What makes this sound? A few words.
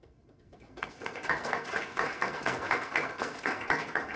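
applause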